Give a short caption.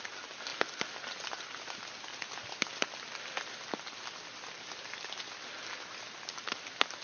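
Steady rain falling through woods, with irregular sharp ticks of drops striking close by.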